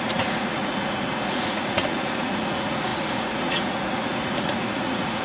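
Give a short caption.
Several soft, single clicks of a computer mouse button as desktop menus are opened and items selected, over a steady hiss with a faint hum.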